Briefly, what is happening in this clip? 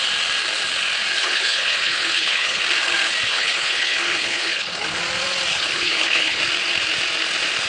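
Angle grinder with a cutting disc slicing lengthwise down the flattened end of a steel bar clamped in a vise, a steady high grinding hiss.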